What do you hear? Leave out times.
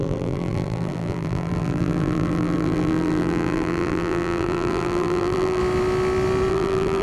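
Triumph 900 three-cylinder engine under way on the road, over wind noise.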